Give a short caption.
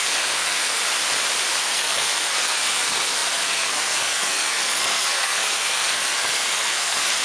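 6-inch spark gap Tesla coil, fed by two 12,000-volt 60-milliamp transformers, running continuously. Its spark gap and the streamers arcing from the breakout point make a loud, steady sizzling noise.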